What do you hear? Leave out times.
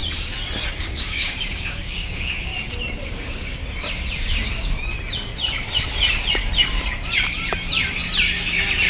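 Many birds chirping continuously in a dense chorus of rapid, overlapping calls, over a steady low rumble.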